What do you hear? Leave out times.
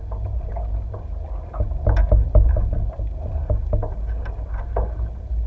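Muffled underwater rumble of water moving around the capsized 49er skiff's hull, picked up by a submerged camera, with many sharp knocks and clicks.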